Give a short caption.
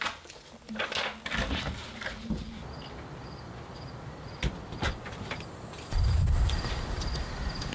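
Scattered clicks and knocks of handling.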